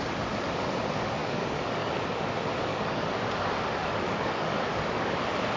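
High-tide sea surf washing up a boat ramp and spilling onto the street: a steady rush of water.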